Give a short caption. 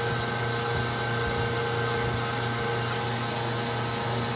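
Propane filling station pump running steadily with a hum and whine while filling a BBQ propane cylinder.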